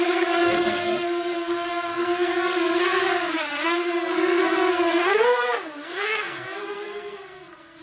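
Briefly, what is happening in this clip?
Racing quadcopter's brushless motors and KingKong 5040 bullnose props whining at a steady pitch as it flies.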